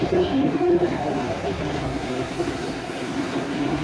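E7-series shinkansen train moving slowly alongside the platform as it arrives: a steady rolling noise of wheels and running gear with a held, slightly wavering hum.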